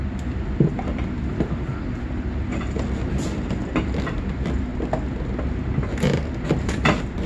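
Scattered small clicks, knocks and rubbing as a carburetor is worked by hand into its rubber intake boot, busiest near the end, over a steady low hum.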